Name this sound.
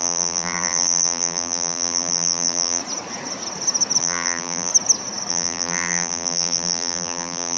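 insects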